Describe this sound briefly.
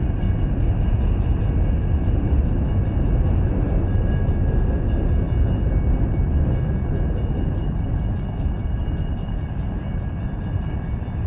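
Freight cars of a mixed freight train rolling past at a grade crossing.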